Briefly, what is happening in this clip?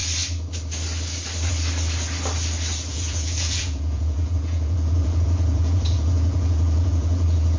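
Stihl 070 two-stroke chainsaw engine idling steadily, with several loud bursts of hissing over it.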